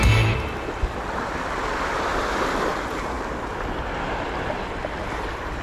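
Surf washing over a rocky breakwater, a steady rush of water with wind on the microphone, and a single sharp click about a second in.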